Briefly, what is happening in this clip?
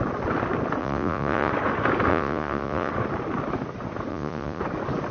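Wind buffeting the microphone on the deck of a moving passenger ship, rising and falling in gusts over the ship's steady running and water noise.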